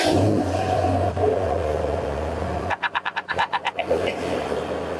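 Mercedes-AMG GT Black Series twin-turbo V8 starting up: it catches with a loud flare, then settles into a steady fast idle. About three seconds in, the engine note breaks into a quick run of pulses for about a second before steadying again.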